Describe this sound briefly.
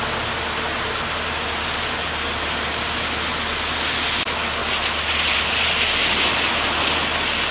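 Steady rain falling on a wet street, an even hiss over a low hum.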